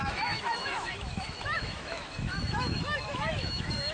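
Distant shouting and calling from players and spectators across the pitch, many voices overlapping, with wind rumbling on the microphone.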